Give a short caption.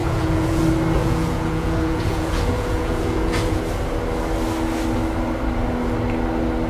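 1950 Otis single-speed traction elevator running down, heard from inside the cab: a steady machine hum from the hoist motor over the rumble of travel, with the cab's ventilation fan running.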